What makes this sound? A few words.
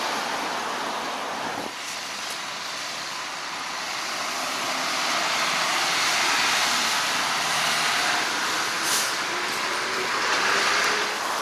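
traffic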